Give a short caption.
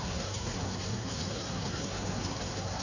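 Steady rushing of running water over a low, even motor hum.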